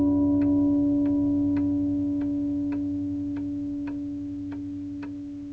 I put my recorder in a grandfather clock and waited the half-hour chime. Sorry, I don't have more sound recordings about hours.
Recorded with Tascam DR-100MKII
Use my files wherever you want and however you want, commercial or not. However, if you want to mention me in your creations, don't hesitate. I will be very happy ! I would also be delighted to hear what you did with my recordings. Thanks !